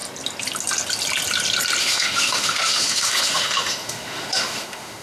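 Dashi stock pouring from a pot through a small mesh strainer into a saucepan, splashing for about four seconds, then a single sharp clink near the end.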